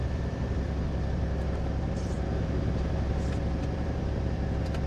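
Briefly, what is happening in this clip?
Semi truck's diesel engine running at low speed, heard from inside the cab as a steady low drone.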